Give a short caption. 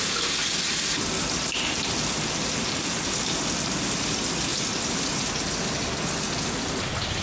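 Marinated chicken pieces sizzling as they shallow-fry in oil in a pan, a steady dense hiss.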